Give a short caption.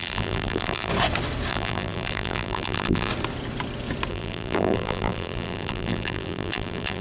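Light plastic clicks from pressing on the spring-loaded front bezel strip of a Shuttle small-form-factor PC case. Scattered clicks and a brief rustle come first.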